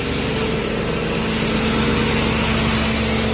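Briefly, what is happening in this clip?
Carpet-cleaning extraction wand sucking water off a concrete garage floor, over the extraction machine's steady drone. A hum runs throughout, and the hiss of suction swells and fades with each stroke of the wand.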